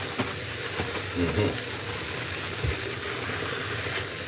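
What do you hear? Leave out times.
Chicken soup boiling in a covered aluminium pot on an electric hot plate, giving a steady bubbling hiss.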